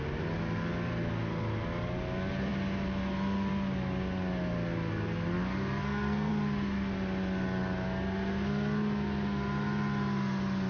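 Snowmobile engine running steadily under throttle as the sled rides through powder snow, its pitch dipping a little and coming back up about halfway through.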